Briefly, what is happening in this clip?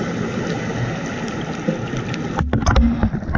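Underwater sound through a camera housing: a scuba diver's regulator breathing and exhaled bubbles rushing and gurgling, swelling and fading in slow waves.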